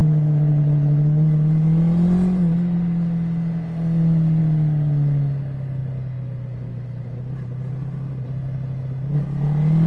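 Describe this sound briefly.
Honda CB500 parallel-twin engine running under way.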